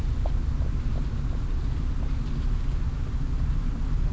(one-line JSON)
{"title": "tandel, corn field", "date": "2011-09-17 19:46:00", "description": "Inside a corn field. The silent atmosphere and the sound of the leaves, that move in the mild late summer wind. On a path nearby a horse moving uphill. Then the sound of a plane passing the sky.\nTandel, Kornfeld\nIn einem Kornfeld. Die stille Atmosphäre und das Geräusch der Blätter, die sich im milden Spätsommerwind bewegen. Auf einem angrenzenden Weg geht ein Pferd den Hügel hinauf. Dann das Geräusch von einem Flugzeug am Himmel.\nTandel, champ de maïs\nDans un champ de maïs. L’atmosphère immobile et le bruit des feuilles que déplace le vent d’une douce journée de fin de l’été. Sur un chemin adjacent, un cheval monte dans la colline. Puis le bruit d’un petit avion traversant le ciel.", "latitude": "49.90", "longitude": "6.18", "altitude": "280", "timezone": "Europe/Luxembourg"}